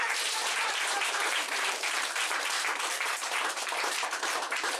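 Small audience applauding steadily, many quick hand claps blending together.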